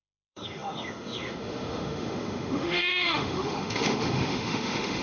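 A goat bleats once, loud and wavering, about two and a half seconds in, over the steady wash of canal water; shortly after comes a splash of a body diving into the water.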